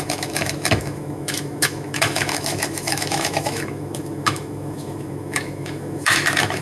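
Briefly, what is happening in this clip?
Mushrooms being sliced on a handheld plastic mandoline slicer: irregular clicking and scraping strokes of the hand guard across the blade.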